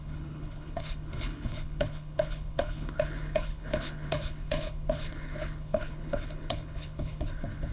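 A flat brush spreading Mod Podge adhesive across a board panel in quick back-and-forth strokes: faint rubbing with a light tick at each stroke, about two to three a second.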